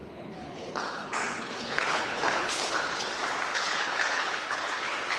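Congregation applauding: clapping swells up about a second in and then continues steadily.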